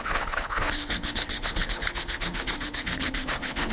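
English oak screwdriver handle rubbed rapidly back and forth on a sheet of sandpaper, an even run of scratchy strokes at about eight a second, smoothing the wooden scales.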